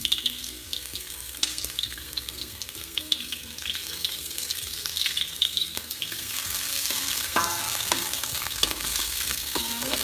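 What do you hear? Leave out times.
Sliced onion, garlic, ginger, chilli and lemongrass sizzling in hot oil in a wok, stirred with a wooden spatula that scrapes and taps against the pan.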